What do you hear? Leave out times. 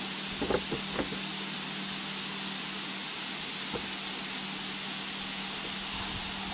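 Water hissing steadily from the spray bars of a carrot wash line, with a steady low hum underneath.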